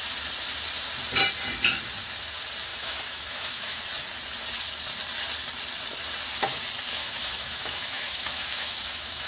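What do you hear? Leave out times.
Smoked turkey, onion, tomato and bell peppers sizzling steadily in a nonstick frying pan.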